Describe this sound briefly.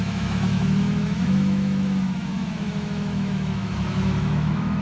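Drift car engines revving again and again, each rev climbing and falling back in pitch, over a steady engine drone, with a few sharp cracks in between.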